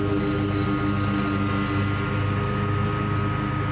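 Commercial Bobcat zero-turn mower's engine running steadily while mowing thick grass, a low throb about twice a second under a steady high whine.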